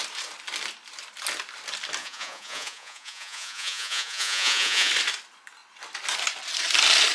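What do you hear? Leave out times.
Crusty loaf of bread being handled and cut.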